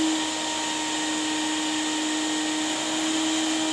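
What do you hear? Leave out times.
Stainless-steel drum canister wet/dry vacuum cleaner running steadily while its hose nozzle is worked over fabric chair seats: a constant motor hum with a steady whine, swelling slightly in loudness now and then.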